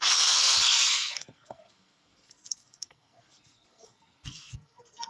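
Electric hand drill with a twist bit run free for about a second, its pitch falling as it winds down. Two soft knocks follow near the end.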